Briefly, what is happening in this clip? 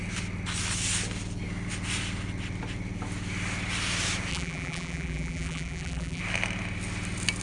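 Clothes iron pressing and sliding along a folded fabric strip on an ironing board, making a scraping hiss that swells and fades several times over a steady low hum.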